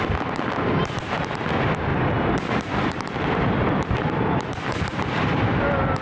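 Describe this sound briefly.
Fireworks display in full barrage.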